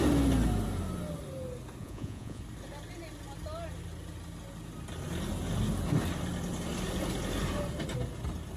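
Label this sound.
pickup truck engine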